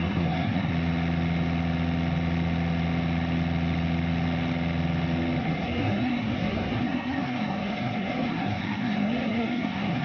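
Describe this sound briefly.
Piper Super Cub's piston engine and propeller running steadily at climb power, heard from outside the cabin with wind noise over the microphone.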